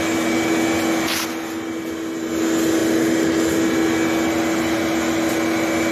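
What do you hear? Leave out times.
Vacuum motor running steadily with a constant hum and whine.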